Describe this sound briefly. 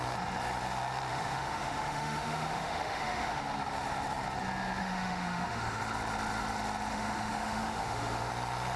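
Swissauto 250 twin-cylinder two-stroke kart engine running hard on track.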